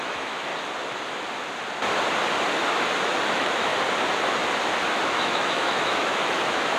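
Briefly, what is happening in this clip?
Steady rush of river water running over rocks in rapids.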